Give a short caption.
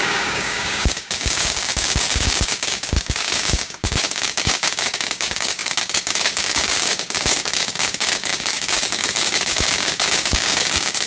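Sky Bacon 'Temple of Fire' ground fountain firework burning: a steady loud hiss of spraying sparks.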